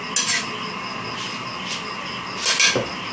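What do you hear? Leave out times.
Metal spatula clinking against a metal wok while bottle gourd and pork are stirred: about seven short, sharp clinks, irregularly spaced.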